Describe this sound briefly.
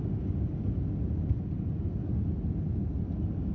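Cabin noise of an airliner at takeoff power, lifting off and climbing out, heard from a seat over the wing: a steady deep rumble of engines and rushing air that holds level throughout.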